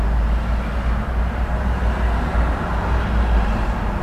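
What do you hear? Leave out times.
Traffic at a busy road intersection: a continuous low rumble of passing vehicle engines and tyre noise.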